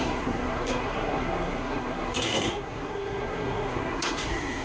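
Diesel railcar standing at a platform with its engine idling, broken by a few sharp clicks and knocks. Near the end a loud hiss of air from the railcar's pneumatics starts.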